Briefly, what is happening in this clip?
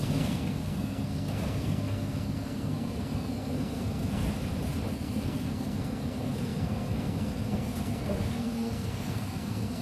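Inside a MAZ 103.485 city bus under way: its Mercedes-Benz diesel engine and Allison automatic gearbox run steadily, with road noise and a few knocks from the body.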